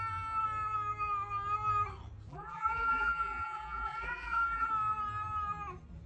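A cat yowling at another cat face to face: two long, drawn-out yowls, each held at a steady pitch, the second starting about two seconds in.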